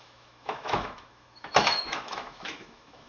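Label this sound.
door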